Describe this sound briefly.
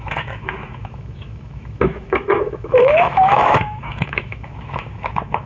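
Padded paper mailer envelope crackling and crinkling in the hands as it is torn open.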